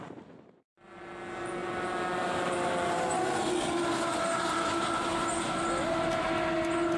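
Fire truck air horns sounding a long, steady chord of several notes, some of them sliding slowly in pitch. It starts after a brief silence about half a second in and cuts off just before the end.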